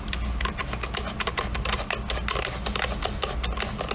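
Screwdriver driving a steel screw into a Ruger 10/22 receiver: a quick, irregular run of small clicks, several a second, over a low steady hum.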